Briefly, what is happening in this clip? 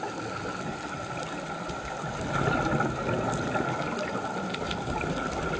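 Scuba regulator breathing heard underwater.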